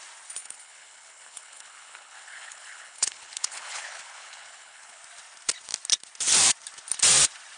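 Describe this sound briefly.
Small metallic clicks, scrapes and rattles of hand tools working the seized exhaust control valve pulley and its bushes.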